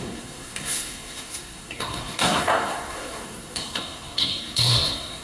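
Irregular clicks, knocks and metallic clinks of hand tools and parts being handled while the spark plugs are refitted to the two-stroke engine; the loudest knocks come about two seconds in and near the end.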